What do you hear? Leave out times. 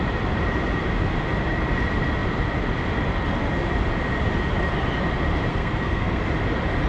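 Steady mechanical rumble and hiss at an even level, with a faint high whine.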